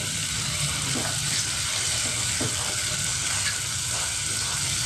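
Shredded cabbage, carrot, bean sprouts and spring onion sizzling steadily in a frying pan as the vegetable filling cooks.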